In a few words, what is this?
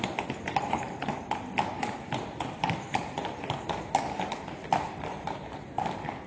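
horse hooves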